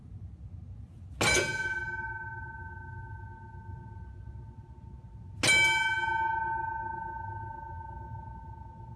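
Streetcar foot gong, its dome bell struck by stepping on the pedal: two clangs about four seconds apart, each ringing on and fading away over about three seconds.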